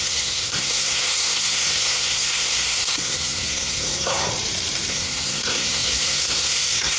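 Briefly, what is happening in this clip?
Green beans and sliced green chili peppers stir-fried in hot oil in a wok: a steady sizzle with the metal spatula scraping and clicking against the wok.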